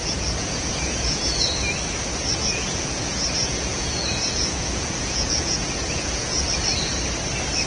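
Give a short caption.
Steady, high-pitched pulsing insect chorus.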